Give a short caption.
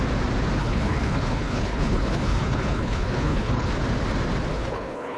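Steady noise of aircraft in flight, with rotor and engine noise and rushing air, heard from an aircraft flying alongside an MV-22 Osprey tiltrotor.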